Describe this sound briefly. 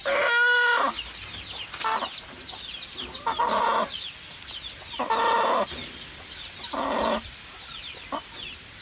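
A young cockerel squawking in distress while held down for caponization.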